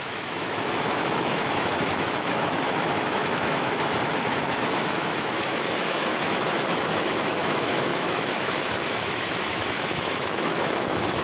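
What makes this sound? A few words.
rain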